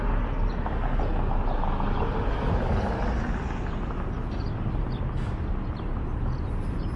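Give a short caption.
City street traffic going by.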